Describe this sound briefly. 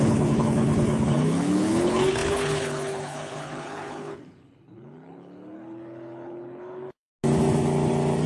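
Drag-racing Chevelle's engine held at a steady rev on the line.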